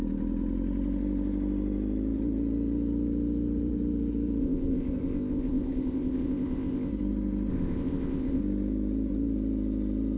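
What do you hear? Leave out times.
Motorcycle engine running under the rider at low speed. Its pitch dips and comes back up several times with the throttle.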